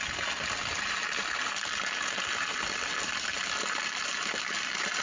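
Garden hose running full, its stream gushing out and splashing steadily onto the ground as bleach is flushed out of the well water system.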